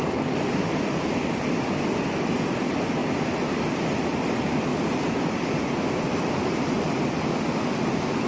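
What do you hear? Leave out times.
Whitewater rapids of a fast river rushing over boulders: a steady, unbroken rush of water, fuller in the low-middle range.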